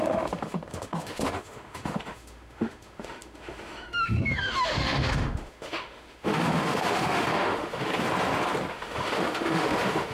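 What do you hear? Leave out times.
Handling knocks and a short falling squeak.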